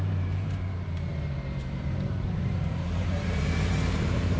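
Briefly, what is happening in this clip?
Motor vehicle engine noise on a road: a steady low engine drone throughout.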